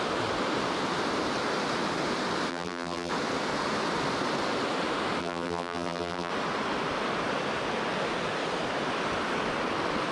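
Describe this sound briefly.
Steady rush of a mountain stream's flowing water.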